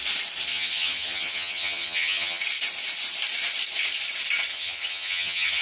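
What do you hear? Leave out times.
Tempering seeds sizzling and crackling in hot oil in a kadai.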